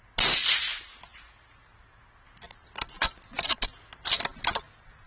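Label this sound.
rifle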